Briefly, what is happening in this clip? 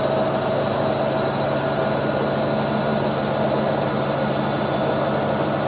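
Automatic washing machine running its drain cycle.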